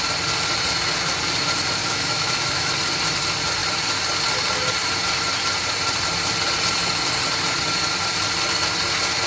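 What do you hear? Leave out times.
Belt-driven wood lathe running steadily, its motor giving a constant hum with a steady high whine, as a turned wooden bed leg spins under a hand-held polishing cloth.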